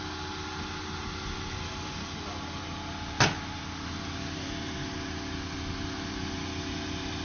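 Motorhome engine idling steadily, a hum with several constant tones. A single sharp click about three seconds in as the cab door is opened.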